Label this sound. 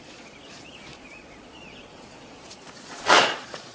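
kick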